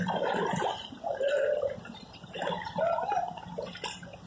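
Footsteps splashing and sloshing through shallow floodwater, in irregular bursts, the loudest about one and a half seconds in.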